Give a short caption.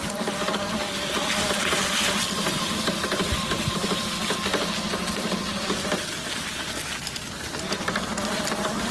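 Homemade electric bicycle's motor whining as it rides over gravel, its pitch drifting up and down with speed, over tyre crunch and scattered rattling clicks.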